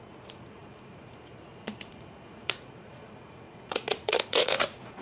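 Raisins being shaken out of a plastic container into a stainless steel mixing bowl of cut croissants: a couple of single clicks, then a quick rattling run of clicks about four seconds in.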